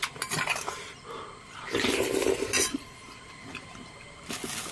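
Metal spoon clinking and scraping in a metal bowl of instant noodles: a few light clinks, a longer scrape about two seconds in that ends in a loud clink, then a couple more clinks near the end.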